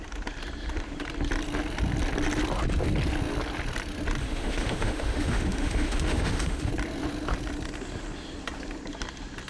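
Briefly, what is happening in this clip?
Mountain bike ridden fast down a dirt singletrack, heard from a camera mounted on the bike: the bike rattles and clatters over roots and rocks, with a steady low hum and rumble underneath.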